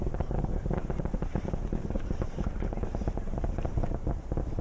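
Titan III rocket launch roar: a loud, steady deep rumble thick with rapid crackling.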